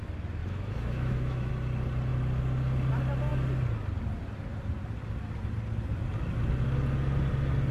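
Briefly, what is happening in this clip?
Shineray Urban 150 scooter's single-cylinder engine running at low speed on a cobblestone road.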